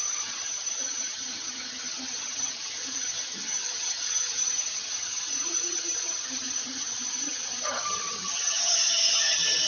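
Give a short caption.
Gas welding torch hissing against a van's sheet-metal body panel during rust repair.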